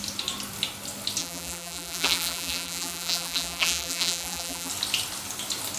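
Corn pakoda batter balls deep-frying in hot refined oil in a kadhai: a steady sizzle with scattered crackling pops.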